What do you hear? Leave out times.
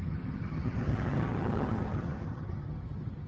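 Road traffic: cars passing one after another, each a swelling rush of tyre and engine noise over a low hum.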